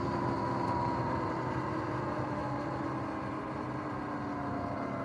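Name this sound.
electric dirt bike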